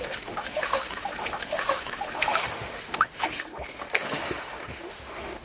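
Raft oar blade dipping into the river and lifting out: splashing and trickling water running off the blade, with a few sharper splashes in the middle.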